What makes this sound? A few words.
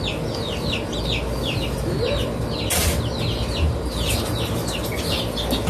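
chick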